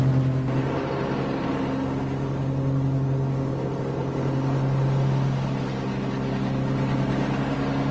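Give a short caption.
Dixie Chopper Blackhawk zero-turn mower's engine running steadily under load with the cutting blades engaged, mowing grass.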